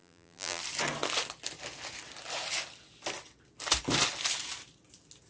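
Clear plastic bag crinkling and a diamond-painting canvas's paper and film rustling as they are handled, in a series of short bursts.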